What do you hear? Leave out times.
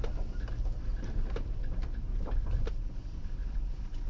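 Engine and road noise inside a Toyota SUV's cabin as it rolls slowly, with scattered clicks and knocks.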